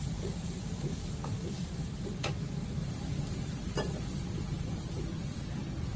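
Metal ladle stirring and scraping a bubbling coconut curry with vegetables in a steel wok, tapping sharply against the wok twice, about two and a half and four seconds in. Underneath is the steady low roar of a gas wok burner.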